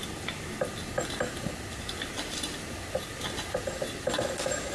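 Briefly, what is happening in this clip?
Screwdriver working the clamp screw on an angle grinder's wheel guard.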